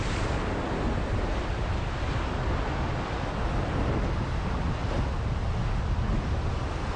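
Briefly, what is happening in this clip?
Rough ocean surf breaking and washing against a rocky shore, with wind buffeting the microphone. The noise is continuous.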